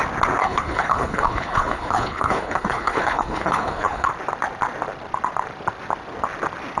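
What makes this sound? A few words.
horse hooves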